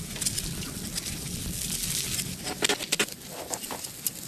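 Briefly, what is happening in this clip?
Eggs frying in oil on a hot steel flat-top griddle.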